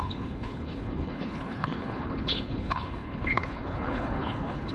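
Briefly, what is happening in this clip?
Pickleball paddles hitting a plastic pickleball in a doubles rally.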